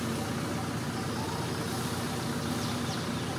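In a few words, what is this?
ambient noise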